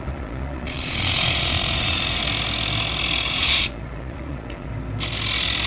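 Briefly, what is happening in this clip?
Wood lathe running with a steady low hum while a tool scrapes the spinning pecan with a loud hiss.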